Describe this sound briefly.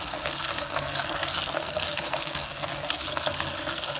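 Gasoline pouring from a plastic gas can through a funnel into a portable generator's fuel tank.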